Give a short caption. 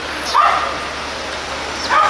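A dog barking off-camera, loud and close.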